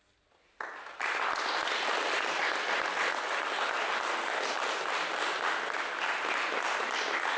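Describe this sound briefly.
Audience applauding.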